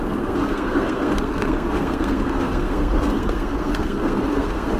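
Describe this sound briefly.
Steady rolling noise of a bicycle ridden along city streets, tyres and wind.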